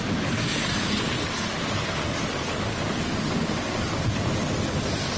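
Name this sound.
thunderstorm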